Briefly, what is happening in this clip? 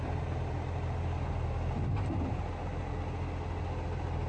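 Garbage truck's diesel engine running steadily at low revs.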